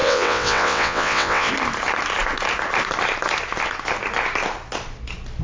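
Theatre audience applauding as a dance section ends in blackout, the clapping thinning out and dying away about five seconds in.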